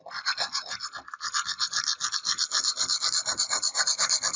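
Sandpaper rubbed by hand over a rusty steel axe head in quick back-and-forth strokes, several a second, scouring off the rust. The scraping gets louder about one and a half seconds in.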